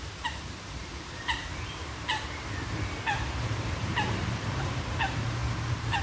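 A goose calling repeatedly, seven short honks about a second apart, each dropping slightly in pitch at its end. A low rumble sits beneath the calls in the second half.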